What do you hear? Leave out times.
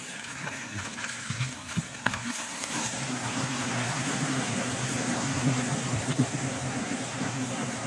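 A dense colony of wild honey bees buzzing steadily on their open comb, over a steady hiss from the smoker blowing smoke onto them.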